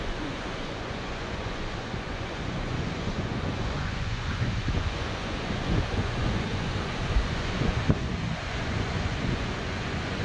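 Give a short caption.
Steady rush of a large waterfall, with wind buffeting the microphone in irregular low gusts.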